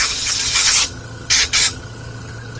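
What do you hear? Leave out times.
Pressurized spray hissing in bursts into a carburetor's passages as it is cleaned.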